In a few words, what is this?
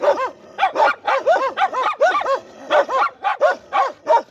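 dog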